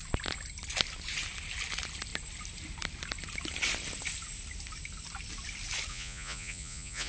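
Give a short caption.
Water trickling and dripping off a wet ring net as it is hauled up out of the canal into a wooden boat, with scattered small knocks and clicks of the net against the boat.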